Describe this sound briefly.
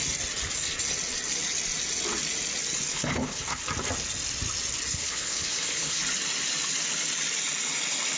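Kitchen tap running a steady stream into a sink with standing water, pouring over salted cod being rinsed.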